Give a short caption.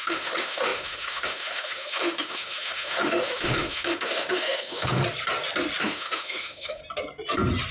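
Wire whisk beating a thin, unheated flour-and-water mixture in a stainless steel saucepan: a rapid, continuous run of clicks and scraping as the wires hit the pot's sides and bottom. This is the raw batter being mixed smooth for arabaşı dough before cooking.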